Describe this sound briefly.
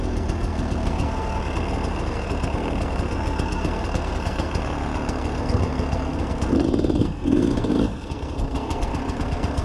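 Beta 300 RR two-stroke enduro bike engine on a trail ride.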